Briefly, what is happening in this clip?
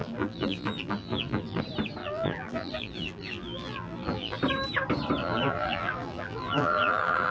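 Game chickens clucking, with many short, high, falling chirps throughout.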